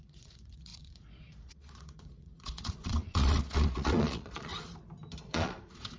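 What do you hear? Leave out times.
A large kitchen knife chopping through a raw cabbage.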